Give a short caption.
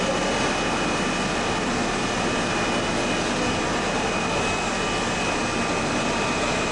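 Twin-screw PS sheet extrusion line running: a steady, even machine drone with a thin high whine held over it.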